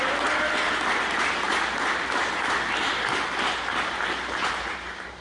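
Audience applauding: dense clapping that starts suddenly, holds steady, and dies away near the end.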